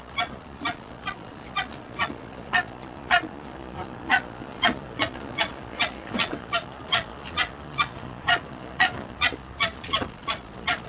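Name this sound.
duck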